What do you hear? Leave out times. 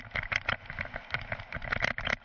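Mountain bike descending fast on a loose gravel track, heard from a helmet camera: a continuous rumble of tyres over stones, with rapid rattling and clattering from the bike over the rough surface.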